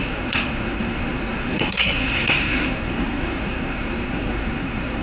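Buttons pressed on a Sonel MRP-200 RCD tester: a handful of light clicks in two groups about two seconds apart, two of them with a short high beep, as the sinusoidal AC test mode is selected and started.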